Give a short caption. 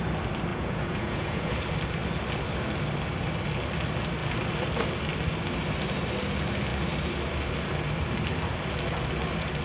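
Gas stove burner running steadily under a sizzler plate as the plate heats up, a continuous hiss with a low rumble.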